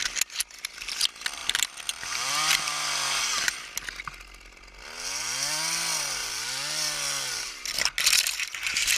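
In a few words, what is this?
chainsaw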